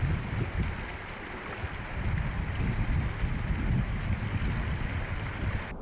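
Shallow creek flowing, a steady rush of running water, with wind buffeting the microphone. About five and a half seconds in, the water sound cuts off suddenly and only low wind rumble remains.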